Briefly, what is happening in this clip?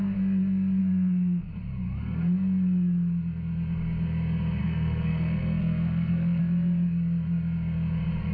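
KTM 890 Duke R's parallel-twin engine running under load, heard onboard.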